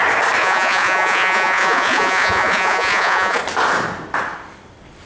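An audience applauding. It starts suddenly, holds for about four seconds, then dies away with a few last claps.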